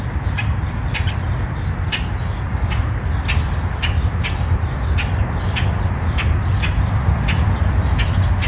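An animal outdoors giving short, sharp calls over and over, about two a second, over a steady low rumble.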